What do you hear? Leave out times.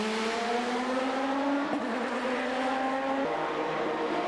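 Lister Storm GT race car's Jaguar V12 running hard on track through three spliced camcorder clips. The note drops as a car goes by.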